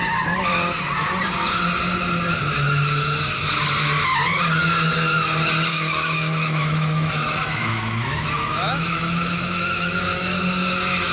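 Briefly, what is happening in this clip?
A Nissan Silvia drift car's engine revving hard and held high while its rear tyres screech in a long slide.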